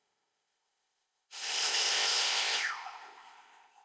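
Circular saw switched on about one and a half seconds in, running loudly for just over a second, then switched off and winding down with a falling pitch.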